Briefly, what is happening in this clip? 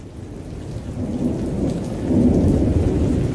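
Steady rain with rolling thunder rumbling underneath in long swells.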